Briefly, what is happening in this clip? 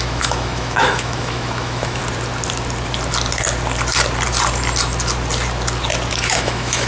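A Cardigan Welsh corgi chewing a piece of broccoli: faint, irregular crunching clicks, with a few louder crunches now and then, over a steady low hum.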